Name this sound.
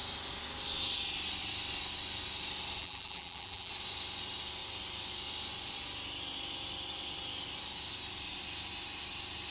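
air leak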